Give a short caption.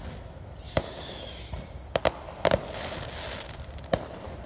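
Fireworks going off: scattered sharp bangs and crackling.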